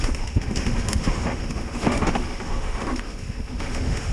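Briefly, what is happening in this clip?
Enduro mountain bike riding fast down a dirt forest trail: tyres rumbling over dirt and roots, with the bike clattering and knocking over bumps.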